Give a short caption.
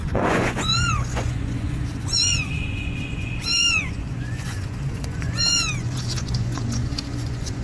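Young kittens mewing over and over in short, high-pitched mews.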